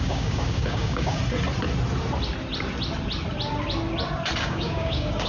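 A bird chirping one short high note over and over, about three times a second, starting about halfway in, over a low steady rumble with a few sharp knocks.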